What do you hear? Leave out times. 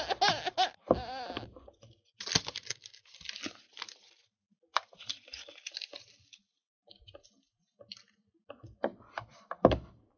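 Hard plastic toy pieces being picked up and set down, a run of sharp clicks and knocks.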